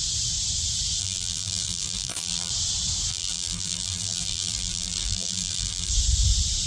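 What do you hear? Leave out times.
A steady, pulsing insect chorus with scattered stone knocks as flat rocks are set down around a fire ring.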